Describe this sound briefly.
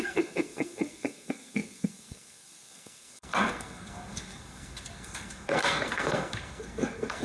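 A bulldog's head stuck in a plastic pumpkin bucket knocking against a wooden cabinet and tile floor: a few sharp hollow knocks.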